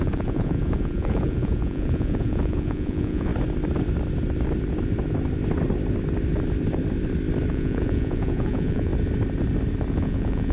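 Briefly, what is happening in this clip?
Barton Volcano 50cc moped's small engine running at a steady cruise, its constant hum mixed with heavy wind rumble on the camera microphone.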